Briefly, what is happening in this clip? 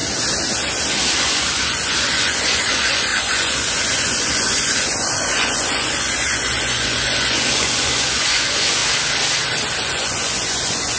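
A hand-held nozzle sprays a steady water jet against the aluminium fins of a window air conditioner's condenser coil, hissing evenly as it rinses out dirt and foaming coil cleaner.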